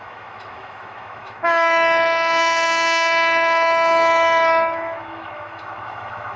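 Air horn of a Bangladesh Railway EMD GT18LA-2 meter-gauge diesel locomotive sounding one long, steady, single-note blast of about three seconds, starting about one and a half seconds in. Underneath is the running noise of the approaching train.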